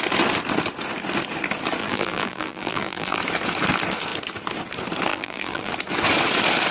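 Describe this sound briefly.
A white takeout bag crinkling and rustling as plush toys are pushed and shuffled around inside it. It makes a steady run of crackly rustles.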